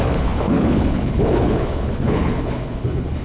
short walk in Rundale park museum